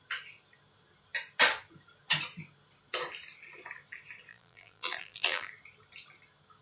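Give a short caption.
Metal spoon clinking and scraping against a stainless steel frying pan while stirring a liquid soup, with soft liquid sounds.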